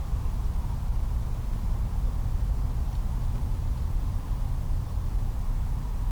23:03 Berlin, Tempelhofer Feld